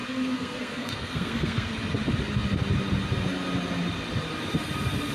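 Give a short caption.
Newag Griffin electric locomotive (EU160) with an Intercity train pulling slowly into the station.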